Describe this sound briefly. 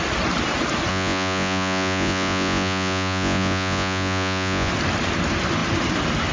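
Steady heavy rain falling on a lawn, garden and wet wooden deck, an even wash of sound with a few slightly louder drops now and then.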